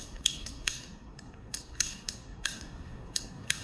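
Hand-held ratcheting pipe cutter clicking as it is squeezed through a plastic water pipe: a series of sharp, irregular clicks.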